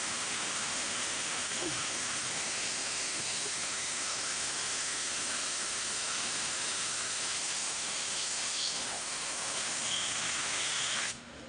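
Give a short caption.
Pressure washer spray jetting water onto a riding mower's deck and body.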